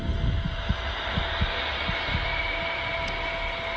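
Sound-design soundscape for the inside of a blood vessel: low, irregular thumping pulses under a steady hiss, with faint held tones.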